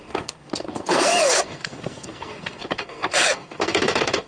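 Cordless screwdriver backing screws out of a washing machine's plastic front panel: two short whirs, one about a second in and a shorter one after three seconds, each rising then falling in pitch. Light clicks and rattles of handling come between them.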